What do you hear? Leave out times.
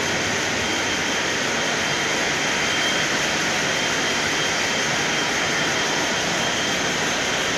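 Motor-driven valve-lapping machine running steadily, spinning the valves against their seats in an engine cylinder head to lap them in. It makes a loud, even whirring noise.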